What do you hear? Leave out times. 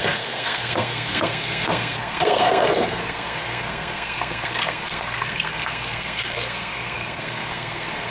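Kitchen work.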